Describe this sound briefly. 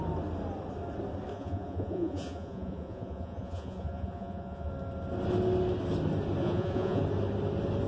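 Cabin sound of a New Flyer XN40 city bus underway: its Cummins Westport L9N natural-gas engine and Allison B400R transmission running with a whine that slowly rises and falls in pitch.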